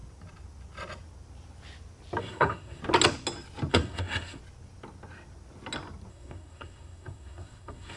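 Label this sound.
hand saw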